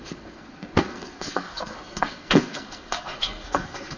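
Table tennis ball clicking off the rackets and the table through a serve and the rally that follows. The loudest crack comes about a second in, another follows about a second and a half later, and then the clicks come quicker and lighter.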